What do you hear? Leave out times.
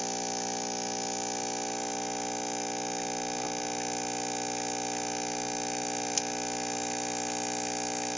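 Home espresso machine's pump running with a steady buzzing hum while pulling a shot.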